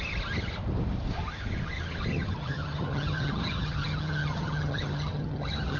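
Wind buffeting the microphone in a steady low rumble, with a steady motor hum joining about halfway through.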